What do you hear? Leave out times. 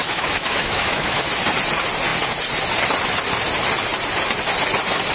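Hailstorm with heavy rain falling on wet ground.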